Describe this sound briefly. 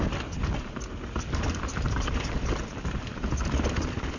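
Mountain bike ridden fast down a dirt trail: tyres rumbling over the ground and wind buffeting the microphone, a steady noisy rush that drops briefly a few times.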